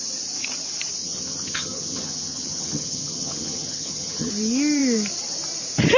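A steady, high-pitched chorus of summer cicadas in the trees. About five seconds in, a person's voice gives one short note that rises and falls.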